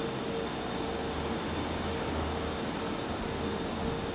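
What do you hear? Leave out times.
Steady railway-station ambience.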